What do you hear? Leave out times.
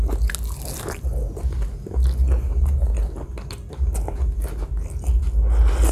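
Close-miked chewing and biting of roast chicken asado by hand, with many sharp, wet crackling clicks and crunchy bites.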